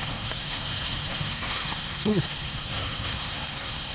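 Food frying and sizzling in a pot on a camping gas stove: a steady hiss with small crackles and pops. A short pitched sound rises and falls a little past halfway.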